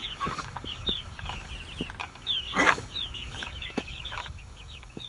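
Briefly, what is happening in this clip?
Chickens in a chicken tractor calling continually: many short, high, falling chirps.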